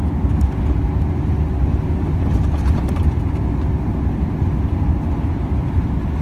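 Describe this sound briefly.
Volvo FH 500 truck's 13-litre straight-six diesel running steadily on the move, with a continuous low rumble of engine and road noise.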